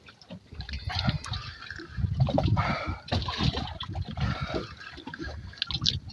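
Water lapping and sloshing irregularly against the side of a small boat on open sea.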